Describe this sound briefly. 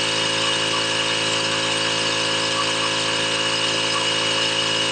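Pressure washer running steadily: a constant mechanical hum with a high whine over a hiss.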